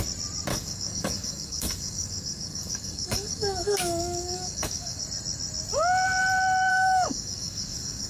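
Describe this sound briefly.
Steady high-pitched insect chorus throughout, with scattered clicks and knocks.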